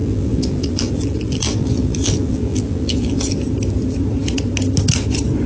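LEGO Technic plastic pieces clicking and ticking as pins are pressed into beams: a scatter of small clicks with a few sharper snaps, the loudest about five seconds in.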